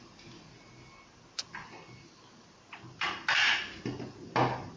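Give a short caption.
Hard 3D-printed plastic pieces of a snake skull model clicking and knocking against each other and on a wooden tabletop as they are handled and taken apart. The knocks are short and irregular.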